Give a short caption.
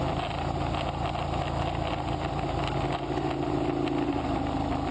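Ducati 848 Evo's 90-degree L-twin engine at track speed, heard from the rider's seat.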